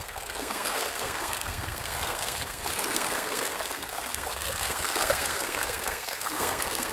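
Steady rush of river water flowing around wading legs, growing slowly louder, with small splashes.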